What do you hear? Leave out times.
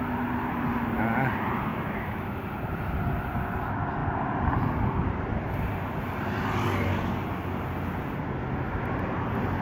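Steady rushing wind and low rumble on the microphone of a rider cycling along a paved bike lane.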